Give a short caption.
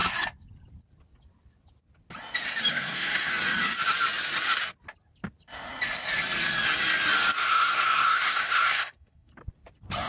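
Circular saw cutting a sheet of 3/4-inch marine plywood along a guide rail.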